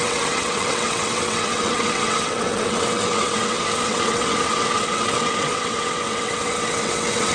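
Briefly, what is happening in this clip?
A 3-horsepower bandsaw with a wide carbide-tipped, variable-pitch blade resawing a wide board along its length, over the steady rush of a dust collector.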